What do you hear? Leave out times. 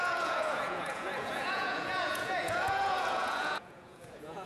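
Several voices talking and calling out at once, overlapping and indistinct.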